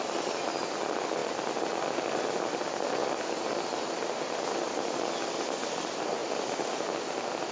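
Gas burner flame heating an oil bath, burning with a steady, even rushing noise that does not change.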